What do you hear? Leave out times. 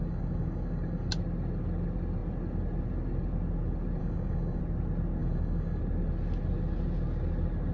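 Steady low hum of a parked car running, heard inside its cabin.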